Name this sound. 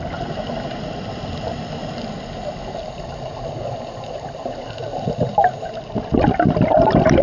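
scuba bubbles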